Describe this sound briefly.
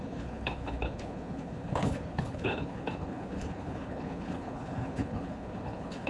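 Tableware clinking during a meal: a handful of sharp clicks and knocks of a spoon and plate.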